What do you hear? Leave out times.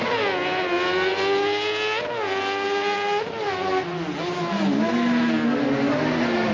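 Small rally sprint race car's engine revving hard, its pitch rising and falling again and again as it accelerates and slows through the course.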